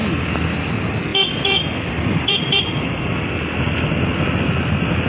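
Road noise and wind from a moving two-wheeler, with a horn beeping twice in quick succession about one and a half seconds in, then twice again a second later.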